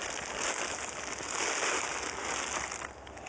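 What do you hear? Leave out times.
Plastic tarp crinkling and rustling in irregular bursts as it is handled and pulled up over a horse.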